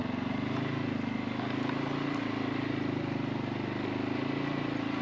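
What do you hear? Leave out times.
CFMoto four-wheeler (ATV) engine running steadily as it tows a log-weighted wooden pallet drag along a dirt trail.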